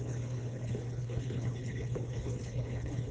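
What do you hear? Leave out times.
Homebrewed stout running steadily from a siphon tube into a stockpot, a continuous trickling pour, over a steady low hum.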